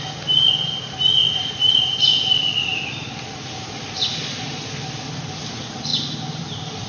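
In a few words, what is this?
insect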